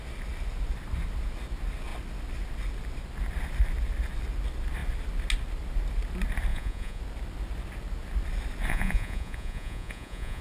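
Wind buffeting the microphone as a steady low rumble, with two faint sharp clicks about three and five seconds in.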